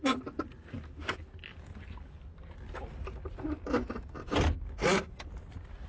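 Scattered clicks, rubs and knocks of someone moving about inside a car's cabin while filming, over a low steady rumble. The two loudest knocks come about four and a half seconds in, half a second apart.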